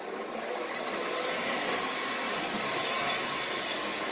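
Standard-gauge model electric locomotive, driven by an O-gauge electric motor modified for standard gauge, running along tinplate track with a steady mechanical running sound of motor and wheels. The sound comes up over the first second, then holds steady.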